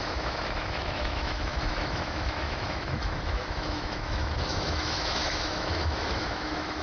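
Honda outboard motor running steadily as the boat moves through the sea, with the wake churning and wind buffeting the microphone.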